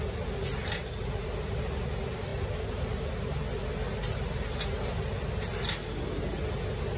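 Steady running hum of an automatic diaper-packing machine, with a few short sharp hisses and clicks every second or two as it works.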